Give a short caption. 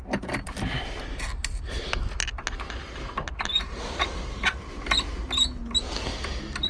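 Clicks and knocks of a garden faucet and a plastic hose connector being handled and fitted onto the spout.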